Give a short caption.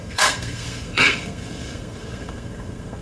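Four sharp clicks and knocks in quick succession from a plastic oil bottle and a cut-down plastic bottle funnel being handled at the motorcycle's primary fill hole, the later two ringing briefly.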